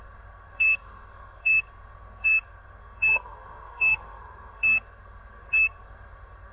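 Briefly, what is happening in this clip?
ECG monitor's heartbeat tone.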